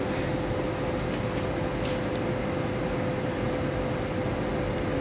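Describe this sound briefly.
Airbus A320 cabin noise during descent: a steady rush of airflow and engine sound with a constant hum running through it.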